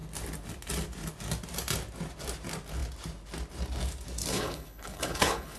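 A bread knife sawing through the crisp crust of a freshly baked no-knead loaf on a wooden board: a rapid run of crackles and scrapes, with one louder crack about five and a half seconds in as the cut goes through, then it stops.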